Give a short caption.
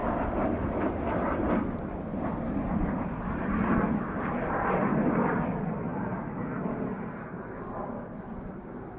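Blue Impulse Kawasaki T-4 jet flying past overhead with loud, rushing jet noise.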